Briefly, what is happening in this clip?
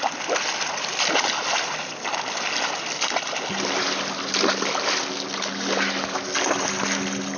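Water splashing and sloshing as a swimmer's front-crawl strokes break the surface of calm sea.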